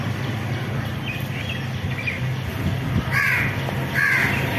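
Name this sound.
bird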